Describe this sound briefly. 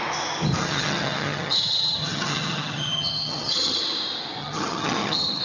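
Squash rally: the ball smacking off rackets and the walls in quick irregular knocks, echoing around the court, with shoes squeaking on the wooden floor.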